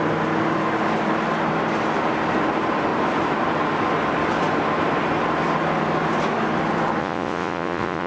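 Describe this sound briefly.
Inside the cab of a 1998 Chevy P30 step van cruising at highway speed: steady road and wind noise over its 5.7-litre V8 running at constant revs, with a low, even drone.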